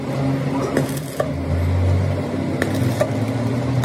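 Stick arc welding on a broken crankshaft: a steady crackling sizzle with a few sharp clicks scattered through it.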